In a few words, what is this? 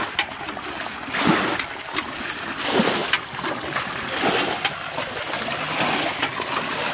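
water splashing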